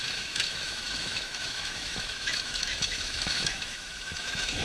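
Wooden dog sled gliding along a packed snow trail: a steady hiss of the runners on snow with scattered light clicks and knocks from the sled.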